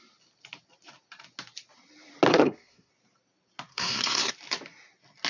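Duct tape being cut with scissors and stuck onto a wall: small snips and clicks, a dull knock about two and a half seconds in, then a rasp of tape lasting over half a second about three and a half seconds in.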